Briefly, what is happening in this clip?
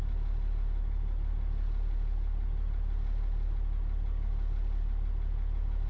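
Snowplow truck's engine idling steadily, heard from inside the cab as a loud, even low hum.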